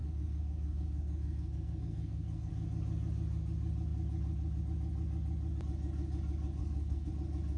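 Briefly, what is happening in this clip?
Turbocharged Cadillac Escalade V8 idling steadily while warming up from a cold start.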